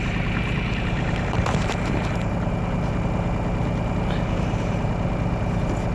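An engine running steadily, with a few sharp clicks about one and a half to two seconds in.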